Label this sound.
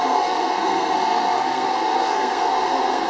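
mixer machine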